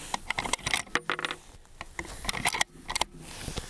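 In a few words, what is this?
rifle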